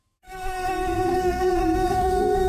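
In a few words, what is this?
drone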